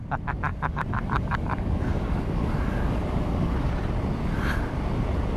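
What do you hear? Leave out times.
BMW R1200GS flat-twin engine running steadily under way through a bend, mixed with wind noise on the microphone.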